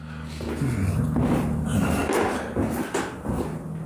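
Footsteps and light knocks on pine plank floorboards, spaced unevenly, over a steady low hum.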